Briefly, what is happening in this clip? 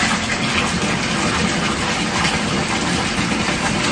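Water running from a bathtub tap into a filling tub, a steady rushing noise.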